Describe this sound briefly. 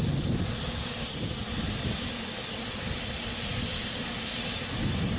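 Narrow-gauge steam locomotive moving slowly with its cylinder drain cocks open, blowing out a loud, steady hiss of steam that starts suddenly at the outset, with a few low swells underneath.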